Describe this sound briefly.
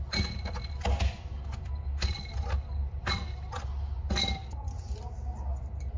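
Metal egg tongs clinking against a glass bowl of ice water as boiled eggs are dropped in.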